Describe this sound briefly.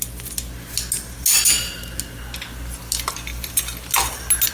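African grey parrot clambering about its wire cage: scattered light clicks and taps of beak and feet on the bars and fittings.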